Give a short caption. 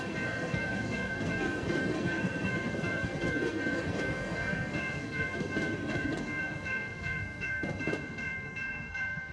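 GO Transit commuter train passing a level crossing.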